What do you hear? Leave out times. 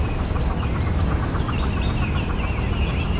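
Hooded merganser ducklings peeping in short, high, repeated calls.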